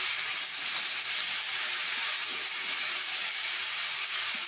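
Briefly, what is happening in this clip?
Ridge gourd cubes and chickpeas sizzling with a steady hiss in a hot aluminium pan, stirred and turned with a flat metal spatula that scrapes against the pan now and then.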